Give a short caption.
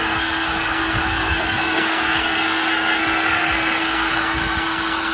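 Handheld electric heat gun running steadily, its fan blowing with a constant hum as it heats the adhesive tape of a spoiler extension lip so the lip bonds to the spoiler.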